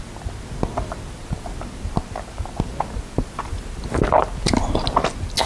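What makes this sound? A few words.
mouth sounds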